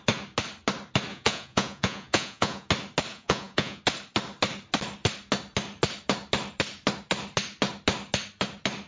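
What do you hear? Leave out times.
Blacksmiths hammering a red-hot sugarcane-cutting machete (bendo) blade on a small steel block anvil with hand hammers, sharp metal-on-metal blows.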